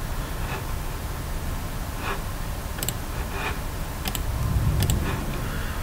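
A few faint clicks of a computer mouse button, spread over several seconds, some of them double (press and release).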